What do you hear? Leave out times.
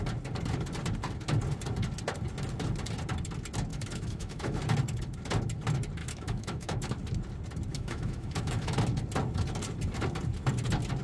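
Heavy rain pelting the car's windshield and roof, heard from inside the moving vehicle as a dense, steady patter of countless drops over low road noise.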